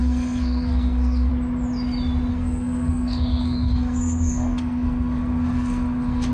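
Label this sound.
bird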